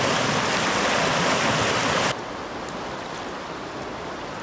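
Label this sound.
river water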